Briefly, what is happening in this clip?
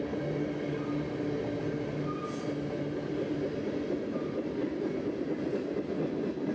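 Freight train's covered hopper cars rolling past close by: a loud, steady rumble of steel wheels on rail with a clickety-clack over the rail joints.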